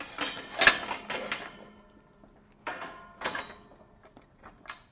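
Steel tube frame of a leaf-vacuum collector knocking and clattering against the corner brackets as it is seated on the cart bed. A cluster of knocks comes in the first second and a half, the loudest about a second in, then two more knocks around three seconds and a few faint clicks near the end.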